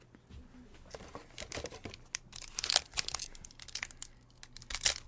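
Foil wrapper of a Pokémon trading-card booster pack crinkling and being torn open. A quick, irregular run of crackles starts about a second in.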